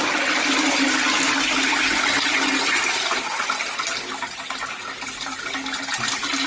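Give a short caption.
Flushometer on a Standard Stanway toilet pan flushing.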